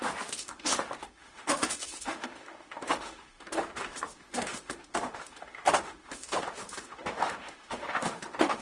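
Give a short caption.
Footsteps on a rough, gritty path: a continuous run of short scuffing steps and knocks, irregular in strength.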